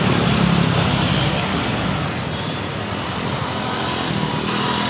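Street traffic: a passing vehicle engine hums close by for the first second or two and fades, leaving a steady wash of traffic noise.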